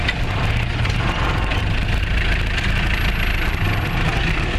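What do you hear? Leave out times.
Old Land Rover Series engine driving off-road over rough ground, heard from inside the cab, its pitch rising and falling several times with the throttle, with scattered knocks and rattles.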